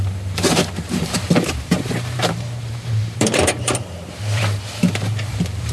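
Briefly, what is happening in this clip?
Scattered metallic clicks and clinks of hand tools against a small lathe's carriage while the saddle is being taken off, over a low steady hum.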